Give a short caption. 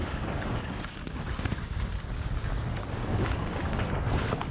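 Loud wind buffeting the microphone of a camera on a skier moving at speed down a groomed run, with skis sliding and scraping over the snow underneath.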